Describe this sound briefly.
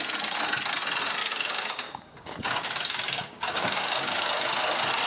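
Hand-cranked winches on a portable boat lift ratcheting with rapid clicking as the lift raises a sailboat.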